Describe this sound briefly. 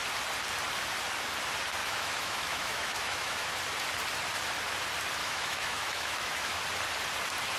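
Steady rain falling on a pond's surface, an even hiss of many small drops with no let-up.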